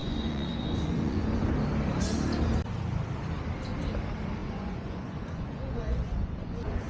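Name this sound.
background noise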